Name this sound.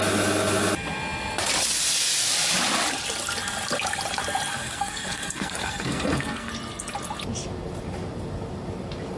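water tap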